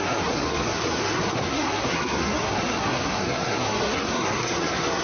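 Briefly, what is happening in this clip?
Fast river rushing over rocks: a steady, unbroken sound of white water.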